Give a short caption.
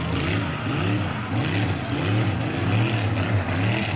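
Lifted Chevy S-10 mud truck's engine revving hard as it churns through a mud pit, the revs rising and falling over and over.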